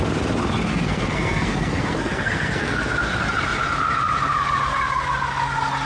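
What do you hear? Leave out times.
Convair 440 airliner's piston engines and propellers winding down, a whine falling steadily in pitch over a low steady hum as the level slowly drops.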